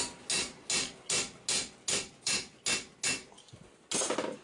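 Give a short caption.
Hammer blows on a steel punch dishing (flaring) the vent holes of a thin stainless steel sheet-metal panel.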